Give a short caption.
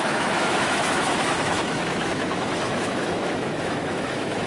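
A heavy snow-clearing machine's engine runs steadily and loudly.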